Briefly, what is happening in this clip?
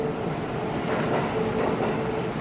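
Kintetsu electric train pulling out and picking up speed.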